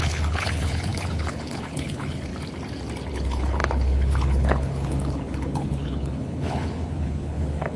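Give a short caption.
Soaking water trickling and splashing as it is poured off a plastic tub of black sapote seeds, with a few light knocks.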